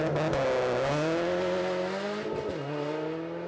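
Subaru WRX STI's turbocharged 2.5-litre flat-four accelerating away, the revs climbing, dropping at an upshift about two and a half seconds in, then climbing again as the car recedes.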